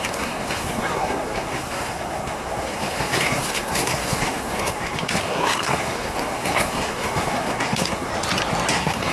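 Magnet-fishing rope hauled in by hand and a metal catch dragged up through the reeds at the water's edge: a steady hiss with irregular sharp clicks and knocks that come more often from about two and a half seconds in.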